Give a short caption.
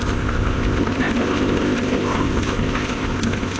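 Mountain bike descending a dirt forest singletrack.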